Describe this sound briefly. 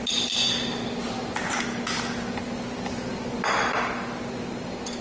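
Spoon and small ceramic bowl clinking on a kitchen countertop while instant coffee and milk are measured in: about seven sharp clinks and knocks, a few of them ringing briefly.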